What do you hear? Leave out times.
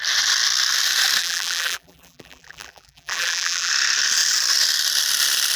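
Small electric motor and plastic gearbox of a homemade toy tractor running under a heavy towing load, a steady grinding whir.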